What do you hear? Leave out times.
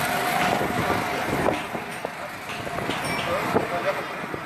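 Go-karts running on a track, with people's voices talking over them.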